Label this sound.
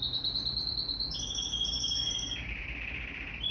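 bird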